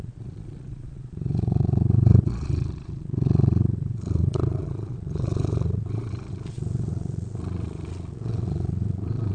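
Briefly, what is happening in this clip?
Domestic cat purring close to the microphone.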